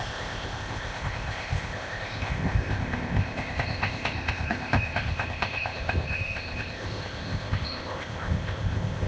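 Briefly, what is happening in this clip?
Freight train cars rolling past: a steady low rumble of steel wheels on rail with a clickety-clack over the rail joints.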